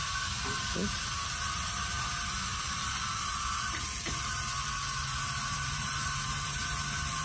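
Electrostatic powder-coat gun spraying powder with compressed air: a steady hiss with a steady mechanical hum and whine under it.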